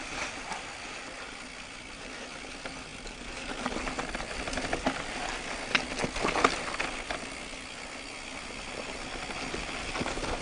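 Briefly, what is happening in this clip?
Electric mountain bike riding down a loose, rocky dirt road: tyres crunching over gravel and the bike rattling over rocks, with scattered sharp knocks. It gets louder as the descent gets rougher.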